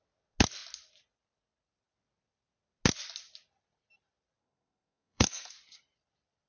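Three shots from a Remington 597 semi-automatic .22 LR rifle firing KSPZ Biathlon cartridges, about two and a half seconds apart, each a sharp report with a short echo.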